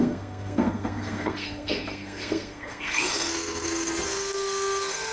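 Tools clicking and knocking on a workbench, then a Dremel rotary tool switching on about three seconds in, its high whine rising quickly to full speed and holding steady, ready to sharpen a mower blade.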